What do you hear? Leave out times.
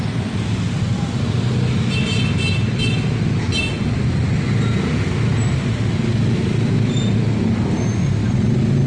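Congested, slow-moving street traffic: a steady hum of car and motorcycle engines crawling past, with a few vehicles passing louder.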